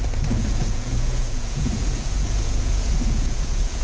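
Low, steady rumble of a car on the move, with road and wind noise.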